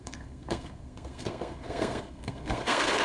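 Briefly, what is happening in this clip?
Grocery packaging being handled.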